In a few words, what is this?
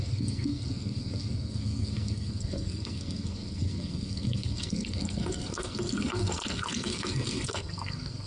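water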